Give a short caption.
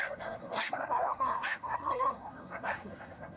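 Small dog barking and yipping over and over in quick, excited bursts while running an agility course, mixed with a handler's short called commands.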